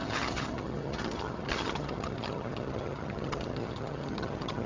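Paper waffle sleeves rustling and crinkling as a waffle is wrapped, with two louder crackles, one about half a second in and one near two seconds in, and scattered small clicks over steady background noise.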